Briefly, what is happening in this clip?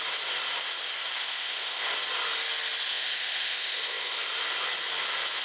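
Belt grinder running, a steady hiss with a faint hum, as the edge of a forged twist-damascus steel blade is ground against the belt to shape its profile.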